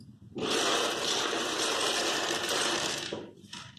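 Many small plastic building blocks clattering and rattling against each other for about three seconds, dying away near the end.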